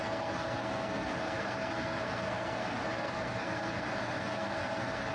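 Steady hiss with a thin constant whine in it, no handling sounds or knocks.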